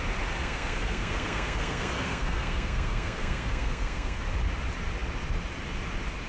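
Gusty wind buffeting the microphone over the steady rumble of an Airbus A350-900's Rolls-Royce Trent XWB jet engines as it approaches on final in a strong crosswind.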